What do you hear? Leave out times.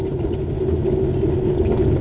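Gravity (soapbox) kart with no engine rolling fast downhill on asphalt, heard from onboard.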